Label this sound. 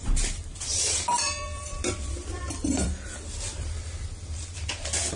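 spatula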